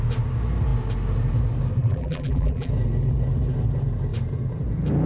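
The 540 cubic inch big block V8 of a 1970 Jaguar XJ6 runs at low revs with a loud, deep exhaust rumble as the car rolls slowly. Near the end the revs climb.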